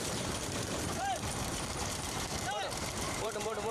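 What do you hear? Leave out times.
Many motorcycle engines running, with wind noise on the microphone.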